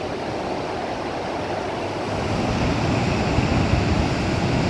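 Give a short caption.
Pacific surf breaking on a sandy beach.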